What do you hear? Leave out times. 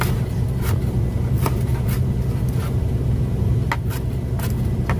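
Inside a semi-truck's cab: a steady low diesel drone, with frequent light clicks and rattles over it.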